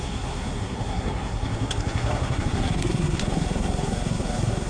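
Motorcycle engine running as it passes close by, building to its loudest about two and a half seconds in, then easing off.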